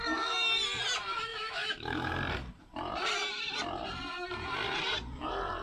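Pigs in a pen squealing and grunting loudly, in long harsh cries one after another, with a short break about three seconds in.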